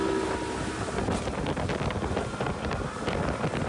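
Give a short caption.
Mercury outboard motorboat running at speed over choppy water: a steady engine drone under the hiss of spray and repeated slaps of the hull on the waves, with heavy wind buffeting on the microphone.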